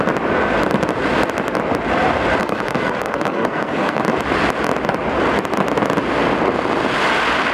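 Aerial fireworks going off in a dense, rapid barrage of bangs and crackles, thinning out near the end.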